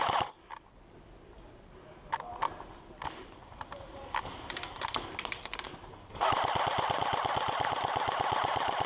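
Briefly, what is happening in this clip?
Electric airsoft STG 44 replica firing about six long full-auto bursts, each a rapid even rattle of sharp cracks, with short pauses between them. Fainter scattered cracks come in the gaps between bursts.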